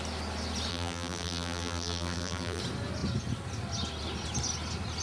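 Birds chirping over outdoor ambience, with a low steady hum that breaks up about halfway through.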